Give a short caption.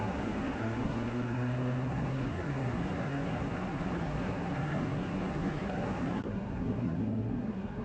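Steady road and engine noise heard from inside a moving vehicle, a continuous rush with a low, even engine hum.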